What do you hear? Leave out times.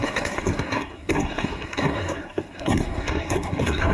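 Irregular crunching footsteps and knocks on loose rock rubble.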